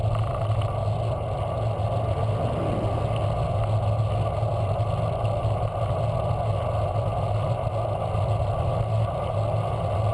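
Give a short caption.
Steady wind and road rush picked up by a handlebar-mounted camera on a moving bicycle.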